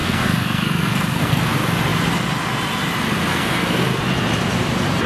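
Small motorcycle-type engine running steadily close by, under a loud, even rushing hiss.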